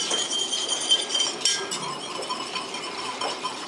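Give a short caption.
Metal whisk stirring thickening gravy in an enamelled cast-iron pot, its wires clinking and scraping against the pot in repeated bouts over the bubbling gravy.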